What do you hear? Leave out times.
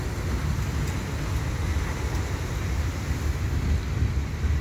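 Freight cars rolling across a steel railway bridge overhead, a steady low rumble, mixed with road traffic passing underneath.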